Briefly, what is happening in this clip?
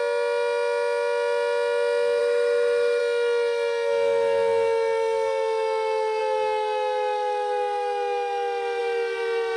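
Castle Castings electric mechanical siren sounding two close tones together.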